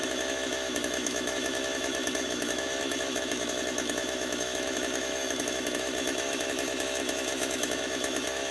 Sound effects > Other mechanisms, engines, machines
saw5testrun
A different Partner 351 saw (hence the filename) that i had rebuilt the carburetor on and spent two days troubleshooting why it wouldn't idle. In this audio clip you can hear me hammering the throttle and the engine violently protesting and stalling at one point. One of the first revs goes up to ~12k RPM so you're welcome. (God forbid any higher it may be running very lean) The advantage of this clip over any of my saw4* clips is that this one does not yet have the bar and chain attached, therefore only pure engine noises! (except the clutch which just keeps spinning at one point) Recorded with my phone.